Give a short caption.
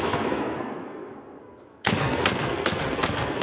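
Universal M1 Enforcer pistol firing .30 Carbine rounds.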